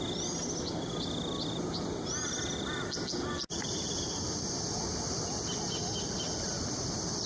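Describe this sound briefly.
Wetland ambience: a steady high insect drone.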